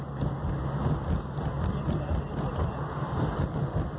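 Car driving: a steady low rumble of engine and tyre noise.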